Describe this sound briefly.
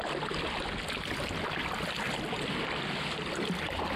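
Kayak paddling on open water: paddle strokes and water sloshing, with wind buffeting the microphone as a steady low rumble. A few sharp knocks stand out.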